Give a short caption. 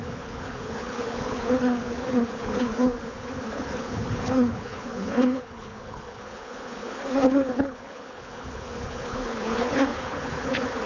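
Buzzing of an open colony of Africanized honey bees, with individual bees flying close by several times, their hum wavering up and down in pitch as each one passes.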